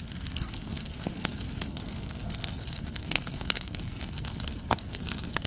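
Brush pile fire of dry branches burning, with many sharp crackles and pops over a steady low rumble.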